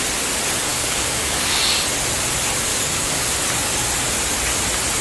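A steady, even hiss with no speech. A faint brief tick comes near the end.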